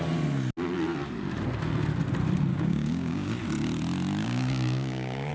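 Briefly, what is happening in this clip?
Four-stroke motocross bike engines revving hard and easing off over and over as the bikes ride the dirt track, the pitch climbing and dropping with throttle and gear changes.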